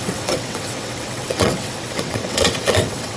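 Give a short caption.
Glazed ceramic shards of a broken cookie jar clicking and clinking against each other as they are handled and fitted together, in irregular clusters of light taps.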